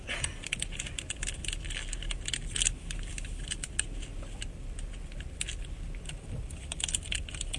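Coins jingling and clinking as small change is handled to pay for a coffee, over the steady low rumble of a moving passenger train.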